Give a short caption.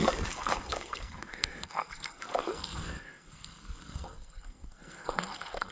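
Small tigerfish splashing at the water's surface as it is reeled in toward the bank on light tackle.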